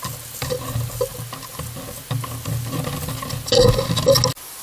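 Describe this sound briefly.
Raccoons foraging close to a trail camera's microphone.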